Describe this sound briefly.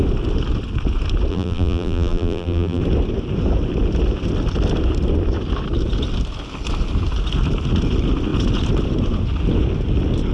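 Wind buffeting the microphone over the rumble of a downhill mountain bike's tyres on a loose dirt and gravel trail at speed, with a constant patter of small knocks and rattles from the bike.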